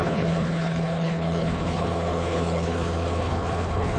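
Outboard motor running steadily at cruising speed, driving an aluminium fishing boat along the river, an even unchanging hum.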